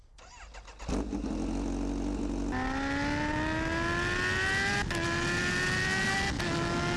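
Kawasaki Ninja H2's supercharged inline-four engine accelerating hard. It comes in loudly about a second in and holds a steady note. Then it climbs steadily in pitch, with two brief drops where it shifts up a gear.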